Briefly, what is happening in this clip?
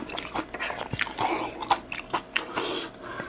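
Close-miked eating: a man chewing and slurping mouthfuls of kimchi ramen with rice and crunching on onion kimchi, with many small mouth clicks and a few longer slurps.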